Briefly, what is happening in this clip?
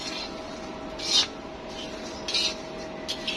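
Short rasping scrapes of a utensil against a hard surface, about five of them at irregular intervals.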